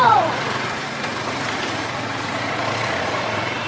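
Motorcycle engine running steadily as the bike rides along, with a steady rush of wind and road noise over it.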